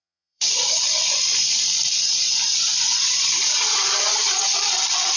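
Hot cooking oil sizzling steadily around breadcrumb-coated tempeh nuggets frying in a pan, with a few faint pops. The sizzle starts abruptly under a second in.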